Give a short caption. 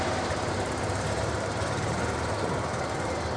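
Small municipal dog-waste vacuum cleaning vehicle's engine running with a fast, steady pulsing chug, slowly fading as it drives off along the pavement.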